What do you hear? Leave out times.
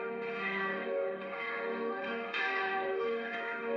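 Church bells pealing.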